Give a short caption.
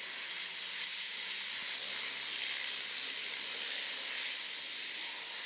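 Lockheed C-130H Hercules's four Allison T56 turboprop engines running on the ground: a loud, steady turbine whine and propeller noise.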